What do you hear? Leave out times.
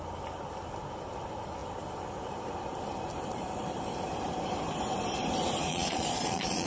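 Live-steam model of SR&RL locomotive No. 24 passing close at rail level.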